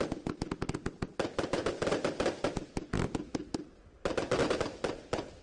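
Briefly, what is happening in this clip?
Broekhoff F.U. (Firework University) compound firework cake firing: a rapid, dense string of shots launching and bursting.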